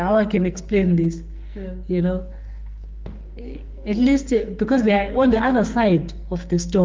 Amakhosi Cultural Centre, Makokoba, Bulawayo, Zimbabwe - this side and that side…
… Thembi continues pinpointing how she wants to re-stage and bring to life the inter-cultural clashes and fusions which the production portraits….
Thembi Ngwabi was trained as an actress at Amakhosi and performed as bass guitarist with the all-women band “Amakhosigasi”, she’s training young people as the leader of the Amakhosi Performing Arts Academy APAA.
The complete interview with Thembi Ngwabi is archived at: